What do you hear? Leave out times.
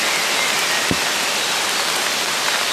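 Wood campfire crackling with sharp, scattered pops and snaps.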